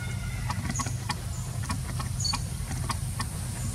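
Outdoor forest ambience: a steady low rumble under short, high chirps and scattered sharp clicks that come about twice a second.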